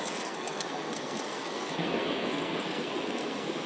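Creek water rushing steadily, growing a little louder about halfway through, with a few light metallic clinks from a chain fish stringer being handled.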